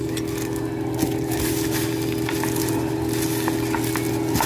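Small clicks and taps of a metal cookie cutter being handled and pressed into soft cookie dough, a few scattered through, over a steady low hum.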